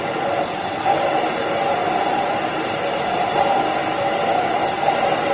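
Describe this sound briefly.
Vertical lathe turning a cast iron V-belt pulley, its tool cutting the spinning casting with a steady whine and machine hum.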